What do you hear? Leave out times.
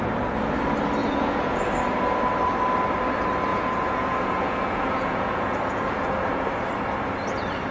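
Class 66 diesel locomotives running as a light-engine pair, their EMD two-stroke V12 engines giving a steady rumble that fades as they move away.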